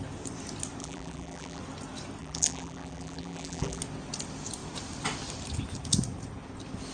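Close chewing of food, with small crackles and a few sharper clicks as cooked shrimp are peeled by hand; a low steady hum lies underneath.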